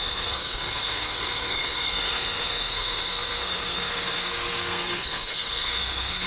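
Makita circular saw cutting through a wooden board: a loud, steady high-pitched whine with the hiss of the blade in the wood, stopping near the end.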